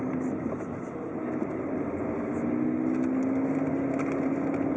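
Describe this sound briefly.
Car engine and road noise while driving.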